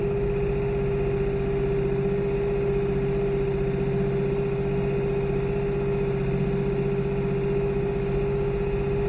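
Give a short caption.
New Holland tractor's diesel engine running at a steady speed, a constant hum with a steady whine above it and no change in revs.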